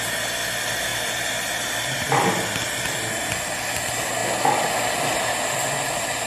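Steady hiss of a jeweller's handheld gas torch flame, with two short louder sounds about two and four and a half seconds in.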